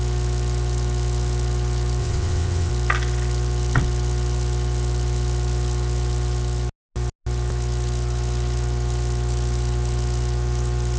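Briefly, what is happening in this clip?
Steady electrical hum with hiss from a webcam's built-in microphone.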